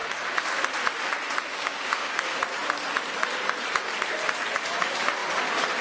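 Audience applauding, with sharper claps in a fairly steady beat running through it.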